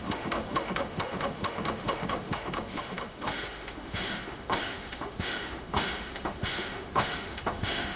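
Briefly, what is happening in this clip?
Steam locomotive's compound air compressor working, each stroke a puff of hissing steam exhaust.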